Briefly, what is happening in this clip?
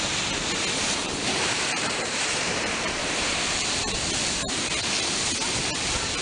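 Ocean surf breaking and washing up the sand as a steady rush of white water, with wind buffeting the microphone.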